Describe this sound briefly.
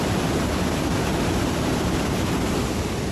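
Rain-swollen river in spate, its fast-flowing water rushing with a steady, even wash of noise.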